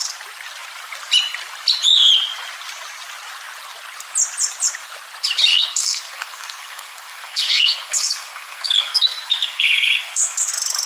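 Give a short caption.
Small birds chirping and singing.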